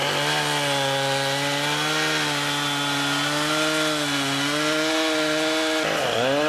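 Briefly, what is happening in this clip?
Two-stroke chainsaw running and cutting through a spruce trunk.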